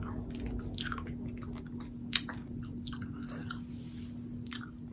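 Jelly beans being chewed: faint wet mouth clicks and smacks at irregular intervals, with one louder click about two seconds in, over a faint steady hum.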